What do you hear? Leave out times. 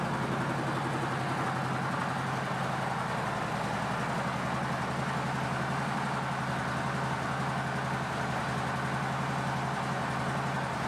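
Harley-Davidson Dyna Switchback's air-cooled V-twin idling steadily through Vance & Hines aftermarket mufflers, just after start-up.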